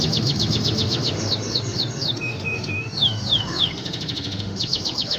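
Domestic canary singing loudly: rapid runs of repeated downward-sweeping whistled notes, about eight a second, broken by a few short steady notes and, about four seconds in, a much faster trill before the sweeping notes return.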